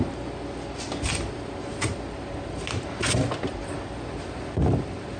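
A curved knife cutting chunks off a raw sweet pumpkin (sweet gourd), with pieces dropping onto a steel tray: about six separate crisp cuts and knocks, the loudest slice about three seconds in and a sharp knock near five seconds.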